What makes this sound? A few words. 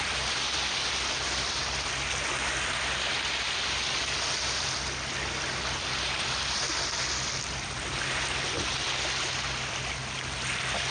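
ferry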